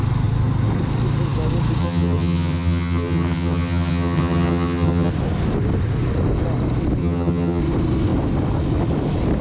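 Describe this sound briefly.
Motorcycle engine running at low speed in slow traffic, heard from the rider's seat over steady road and wind noise.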